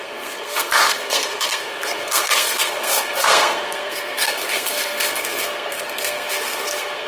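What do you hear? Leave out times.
Chef's knife chopping onions and a red bell pepper on a cutting board.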